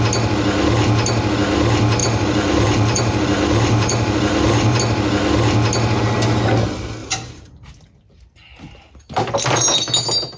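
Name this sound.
bandsaw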